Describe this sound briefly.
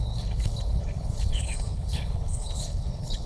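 Outdoor ambience.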